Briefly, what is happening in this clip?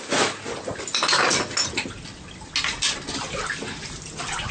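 Shallow water splashing and sloshing as a hand landing net is swept and scooped through it, broken by a few sharp clinks and knocks.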